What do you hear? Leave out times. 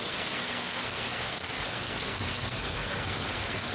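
Steady rain shower falling on leafy trees.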